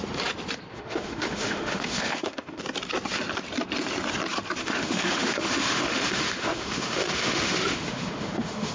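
Cardboard product box being opened and handled by hand: a scatter of light clicks and taps from the box flaps, then denser crinkling and rustling of the packing from about halfway through.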